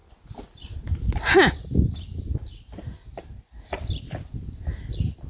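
Footsteps on a cobblestone pavement with a low rumble from walking. About one and a half seconds in there is one short call that falls steeply in pitch.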